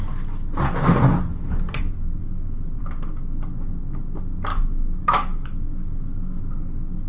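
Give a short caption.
Hands opening and handling a cardboard hockey card box and its packaging: scattered taps, scrapes and rustles.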